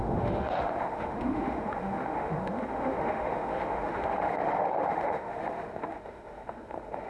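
Mountain bike rolling fast over a wet gravel trail: tyre noise on the gravel with rattling clicks from the bike and wind on the microphone, loudest about four and a half seconds in, then easing off.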